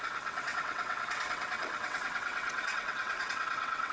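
Candle-heated tin pop-pop toy steam boat running under steam, its boiler giving a rapid, even putt-putt pulsing.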